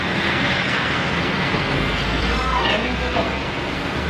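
A steady, loud roar with a low rumble, mixed with people's voices in the background.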